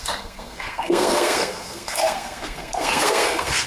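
Wooden oars of a hand-rowed rowboat dipping and pulling through calm river water, a splashing swish with each stroke in a steady rhythm of about one stroke a second.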